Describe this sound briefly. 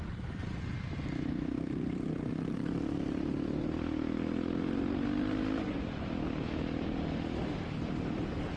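Motorcycle engine running under way.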